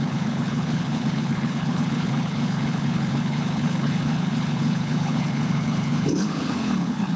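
Freshly built air-cooled VW flat-four stroker engine (78 mm crank, 92 mm pistons) with a single Zenith 32NDIX carburettor, running steadily at a raised idle during break-in. About six seconds in, a click and a quick dip in pitch as the carburettor linkage is worked, then the steady idle goes on.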